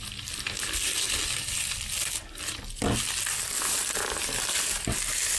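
Plastic mailer envelope crinkling and tearing as it is cut open with a knife and the wrapped item inside is pulled out. Two sharp clicks stand out, about three and about five seconds in.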